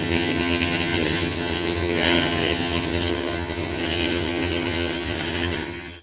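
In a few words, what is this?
dirt bike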